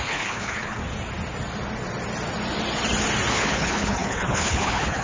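Steady wind rush on a phone microphone held out by a rider on a moving road bike, with motor traffic passing on the highway.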